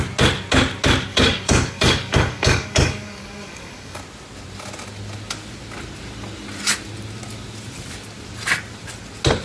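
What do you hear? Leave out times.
Hammer driving nails into a window frame to fix it in place.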